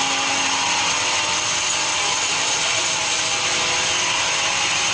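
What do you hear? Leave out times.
Band sawmill running, its vertical band blade cutting lengthwise through a dry teak log on the carriage.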